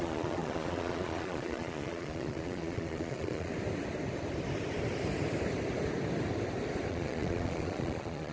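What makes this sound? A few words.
ocean waves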